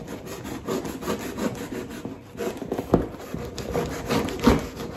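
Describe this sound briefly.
Cold Steel Kobun knife sawing and slicing through a corrugated cardboard shipping box.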